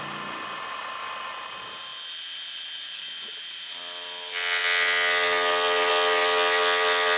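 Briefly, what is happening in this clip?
Small milling machine running a carbide-insert dovetail cutter, taking a slow, light pass.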